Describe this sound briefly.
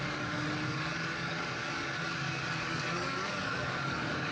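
Snowmobile engine and track running steadily as it rides along a snowy trail, a continuous loud drone whose pitch wavers slightly.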